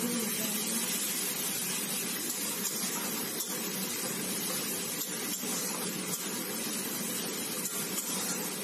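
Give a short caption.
Chopped onions with turmeric and spice pastes sizzling in hot oil in a kadai, a steady hiss, with the light scrape and tap of a spatula stirring.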